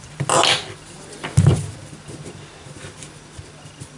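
Handling noise from fingers working on an opened smartphone on a work mat: a brief scrape about half a second in, then a single dull thump a little over a second later, the loudest sound, followed by faint light ticks.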